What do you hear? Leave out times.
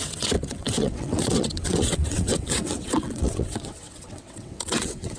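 Small hand saw rasping through the delaminated wood skin and styrofoam core of a pop-up camper roof, in quick irregular strokes.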